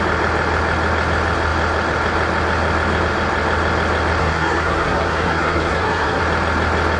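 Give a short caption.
Diesel railcar engine idling while stopped at the station, a steady low hum.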